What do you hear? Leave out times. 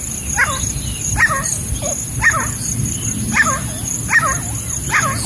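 Grey francolin calling.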